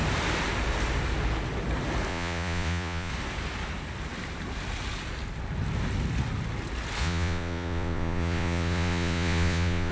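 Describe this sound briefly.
Wind buffeting the microphone over the wash of open-ocean waves, rising and falling in slow swells, with a steady low rumble underneath.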